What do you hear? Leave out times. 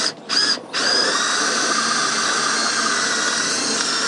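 Hand-held power drill boring into the aluminium foil tube of a headsail roller furler.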